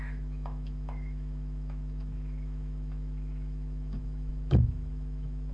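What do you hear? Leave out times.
Barn owls moving about inside a wooden nest box: sharp knocks and thumps on the wood, three loud ones and several lighter clicks, over a steady low electrical hum.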